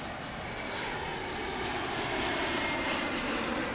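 Jet airliner passing low overhead, its engines a loud, steady roar that swells slightly as it goes over. A faint whine in the roar slides down a little in pitch near the end.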